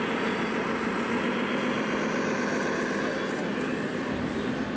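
Engine sound from a radio-controlled Scania truck model's sound module, a steady, even diesel hum, with the murmur of a crowded hall under it.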